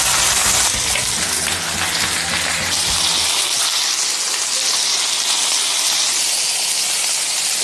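Beef steaks and fried eggs sizzling steadily in butter and oil on hot iron steak plates.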